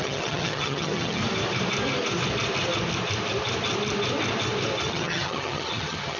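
Usha Janome Memory Craft 550E computerised embroidery machine stitching out a design, a fast, even run of needle strokes. A sharp click comes about five seconds in, after which it goes quieter.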